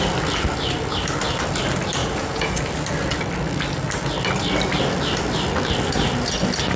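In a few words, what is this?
simmering food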